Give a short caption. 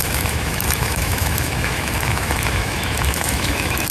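Campfire crackling, with scattered sharp pops.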